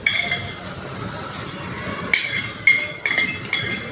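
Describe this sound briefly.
Metal spoon stirring salt into water, clinking again and again against the side of the vessel: about a dozen irregular clinks, each with a short ring.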